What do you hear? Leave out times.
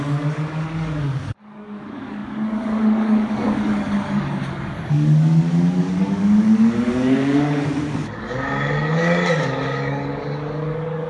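Loud car exhausts accelerating hard along a city street: one engine after another, each note climbing through the gears, with abrupt breaks between passes.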